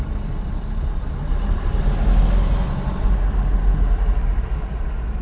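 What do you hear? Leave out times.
Car engine and road rumble heard from inside the cabin while creeping slowly in stop-and-go traffic.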